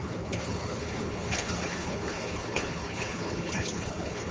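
Passenger train coaches running along the track, a steady rumble with the wheels clicking over rail joints about once a second.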